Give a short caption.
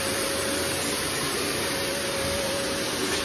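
Canister vacuum cleaner running steadily.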